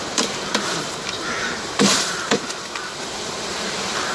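Four sharp knocks, two about half a second in and two louder ones about two seconds in, as a bee-covered queen excluder grid is rapped against the hive box to shake the honeybees off it. The bees hum steadily underneath.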